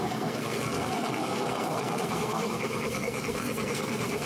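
Metal sand-mandala cones being rasped with a metal scraper: a steady, rapid grating that makes the coloured sand trickle out in a fine stream.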